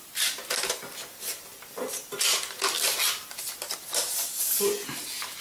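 Hands handling a tin of Prismacolor colored pencils, lifting the top pencil tray out of the metal tin: irregular scraping and rustling with light clicks and knocks of tray against tin and loose pencils.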